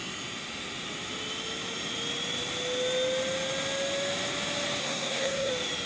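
Mayaka drum vacuum cleaner running on its speed-controlled motor. Its whine rises slowly in pitch as the speed knob is turned up, then drops near the end.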